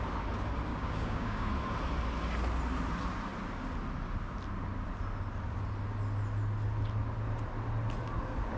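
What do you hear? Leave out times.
Road traffic.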